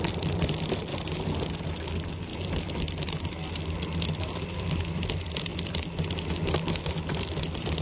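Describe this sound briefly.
Wind rushing over an action camera's microphone and mountain-bike tyres rolling fast over loose gravel and rock on a downhill dirt track, with a steady low rumble and frequent small rattles and knocks from the bike on the rough surface.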